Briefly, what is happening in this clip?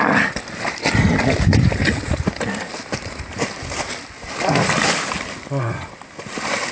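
Splashing through shallow water and reeds as a person wades.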